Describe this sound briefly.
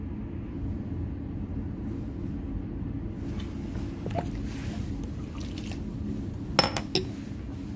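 Steady low hum of room tone.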